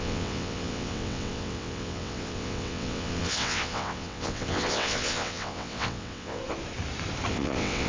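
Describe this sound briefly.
Steady low room hum.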